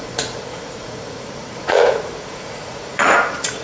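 Pieces of frozen mango dropped into a Vitamix blender's plastic container, landing with two loud knocks a little over a second apart and a couple of lighter clicks.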